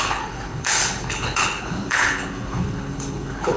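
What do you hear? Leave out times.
Metal parts of a SIG 551 rifle being fitted back together.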